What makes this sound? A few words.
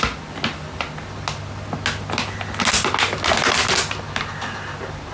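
plastic pouch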